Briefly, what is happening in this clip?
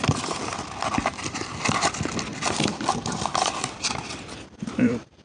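Paper coin wrapper on a roll of pennies being crinkled and torn open by hand, with sharp clicks as the copper pennies are pushed out onto the cardboard.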